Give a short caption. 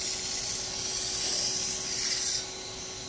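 CNC servo spinning reducing machine working a steel catalytic converter shell: a steady hum under repeated clanks and knocks of clamps and tooling.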